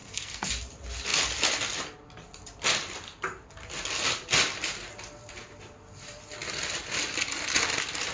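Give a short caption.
Household tidying noises: irregular rustling and shuffling as things are handled on a glass-topped table.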